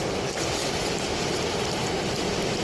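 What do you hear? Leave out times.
Steady rush of water pouring through a weir's sluice gate, with a few faint light clicks scattered through.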